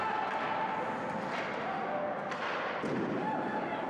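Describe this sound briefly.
Ice hockey play heard from the stands: sharp knocks of sticks and puck against the boards and glass.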